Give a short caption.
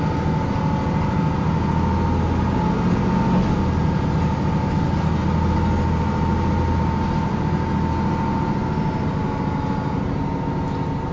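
A 2000 MAN NG313 articulated city bus heard on board while driving.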